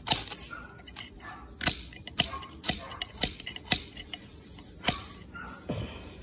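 Ferro rod scraped hard with a striker to throw sparks onto dry tumbleweed tinder: a series of short, sharp metallic scrapes, about seven loud strokes at uneven spacing.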